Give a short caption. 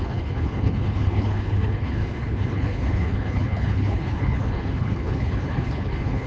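Steady low drone of city traffic, even throughout with no distinct events.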